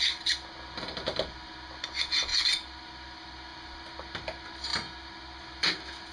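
Hand file rasping on a small metal bracket in quick back-and-forth strokes at the start, with a few more strokes about two seconds in. Later come small clinks and one sharp knock about five and a half seconds in.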